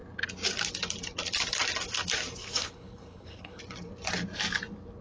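Crinkling of a small plastic snack bag being opened and handled: a dense run of quick crackles, then a few scattered ones.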